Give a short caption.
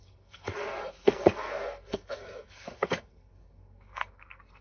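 Gloved hands handling a cardboard puzzle box and a sheet of embossed paper.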